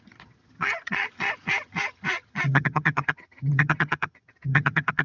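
Mallard quacking: a run of single loud quacks about four a second, then three short bursts of rapid chatter about a second apart.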